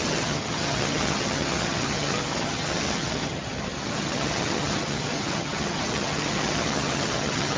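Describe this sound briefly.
Loud, steady rushing of a typhoon-flooded river.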